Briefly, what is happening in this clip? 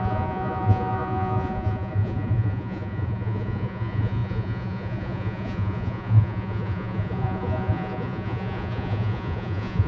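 Double-stack container train's cars rumbling and clattering past on the rails.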